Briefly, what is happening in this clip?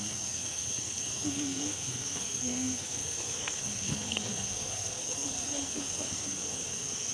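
Insects buzzing in one steady, unbroken high-pitched tone, with faint voices underneath.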